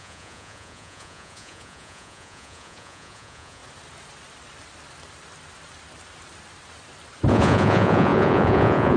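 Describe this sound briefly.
Steady rain hissing.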